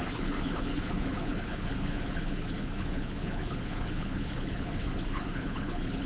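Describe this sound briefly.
Commercial kitchen noise: a steady hum from the deep fryer and exhaust hood.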